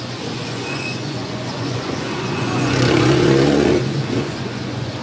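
Steady low hum, with an engine of a passing motor vehicle swelling up and fading away about two and a half seconds in.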